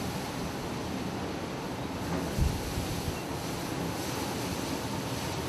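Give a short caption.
Storm at sea: a loud, steady roar of wind and breaking waves.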